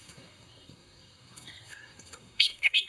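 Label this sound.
bulbul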